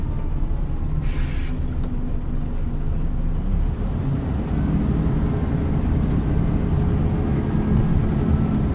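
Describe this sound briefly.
Scania OmniLink CL94UB city bus driving.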